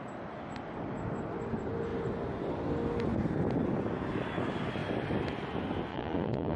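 Steady rush of road traffic, growing louder from about two and a half seconds in. Wind buffets the microphone, loudest about three and a half seconds in and near the end.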